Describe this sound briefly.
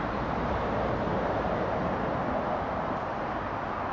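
Motorway traffic: lorries and cars going by with a steady rush of tyre and engine noise.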